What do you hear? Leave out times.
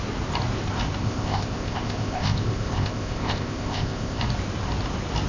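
Scroll wheel of a Roccat Kone Aimo Remastered gaming mouse being turned.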